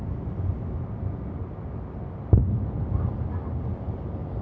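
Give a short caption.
Aerial fireworks shells bursting in the distance.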